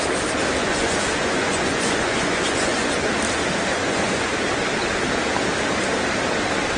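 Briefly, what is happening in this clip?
Steady rushing of a river, with faint, quick repeated scrapes of a knife blade shaving thin curls from a wooden stick to make a feather stick.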